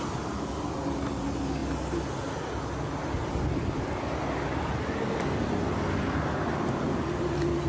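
A truck's engine idling with a steady low hum; its tone shifts slightly near the end.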